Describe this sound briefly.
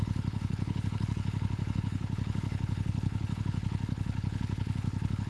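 Royal Enfield Interceptor 650's parallel-twin engine through Powerage aftermarket mufflers, starting from cold and settling into a steady cold idle.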